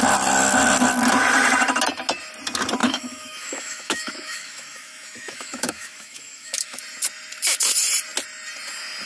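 Wood lathe running with a turning tool cutting the spinning yew log, the noise stopping about one and a half seconds in. After that, scattered sharp knocks and clicks over a faint hum.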